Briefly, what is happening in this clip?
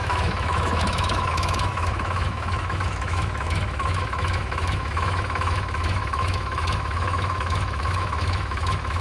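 Sonalika DI 42 RX tractor's diesel engine running while it hauls a loaded soil trolley.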